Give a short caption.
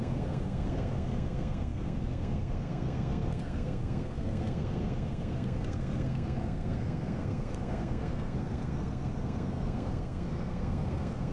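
Steady low rumble of road and wind noise inside a car travelling at highway speed.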